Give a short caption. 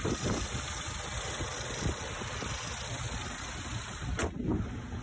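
Ford Focus ST's 2.0-litre turbocharged four-cylinder engine idling steadily, heard close over the open engine bay.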